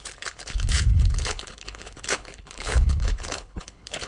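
A trading-card pack's paper wrapper with a foil lining being torn open and pulled apart by hand, crackling and crinkling. Two dull low thumps come about a second in and at about three seconds.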